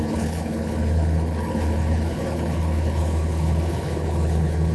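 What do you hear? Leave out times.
Bobcat S770 skid-steer loader's diesel engine running steadily as it moves hay bales.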